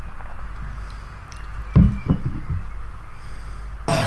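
A single dull knock about two seconds in, followed by a fainter one a moment later, over a steady low background hum.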